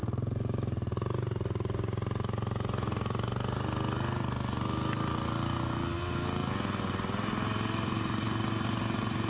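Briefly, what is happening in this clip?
Dirt bike engine running as it is ridden, its pitch rising and falling as the throttle opens and closes.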